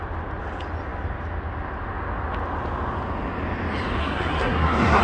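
TasRail TR-class diesel-electric locomotive approaching at the head of an empty cement train, its rumble growing steadily louder.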